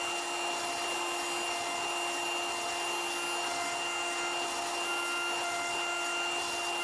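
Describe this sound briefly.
CNC router milling Styrodur extruded polystyrene foam with an extra-long R4 ball-nose cutter: a steady spindle whine over a continuous scraping hiss of the cutter in the foam, with a few fainter tones coming and going.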